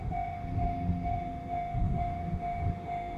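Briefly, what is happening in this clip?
Enoden level-crossing warning bell ringing its regular kan-kan clang.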